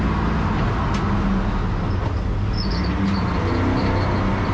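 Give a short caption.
Race car engine heard from inside the cabin under hard driving, its pitch climbing and dropping back again and again as it goes through the gears.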